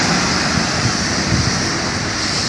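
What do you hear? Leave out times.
Steady street traffic rumble mixed with wind buffeting the microphone.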